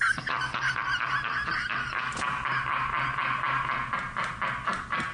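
A man laughing hard and helplessly: high-pitched, squealing laughter in rapid pulses, several a second, fading out near the end.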